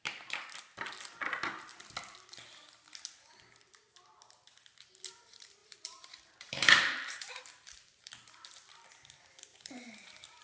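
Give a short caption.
Plastic toy packaging crinkling and being cut open with scissors.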